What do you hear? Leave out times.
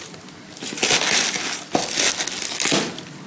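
White packing wrap being torn and crumpled by hand in irregular bursts.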